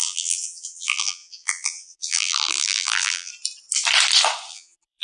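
Plastic piping bag full of slime crinkling and crackling as hands knead and squeeze it, in irregular crunchy bursts, loudest about two and a half and four seconds in.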